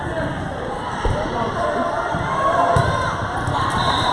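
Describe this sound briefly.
Many voices chattering and calling in a large gym hall during a youth volleyball match.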